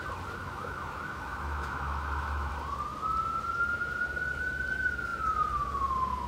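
Distant emergency-vehicle siren, first in a fast warbling yelp, then switching about two seconds in to a slow wail that rises, falls, and starts to rise again near the end.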